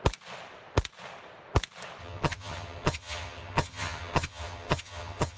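9mm pistol shots from a homemade Glock 19 with a wooden frame, fired in steady succession: about nine shots, roughly one every two-thirds of a second, each trailing off in a brief echo.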